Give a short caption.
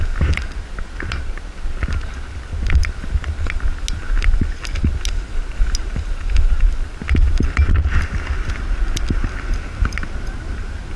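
Snowboard sliding and scraping over packed snow, heard through an action camera's microphone with wind buffeting it, and sharp knocks as the board and camera jolt over bumps.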